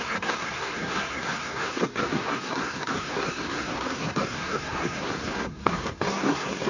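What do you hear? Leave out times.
Coloured pencil scratching on textured paper in quick circular strokes as circles are drawn.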